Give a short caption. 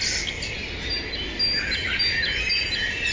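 Ambient birdsong: several small birds chirping and calling over a light steady hiss.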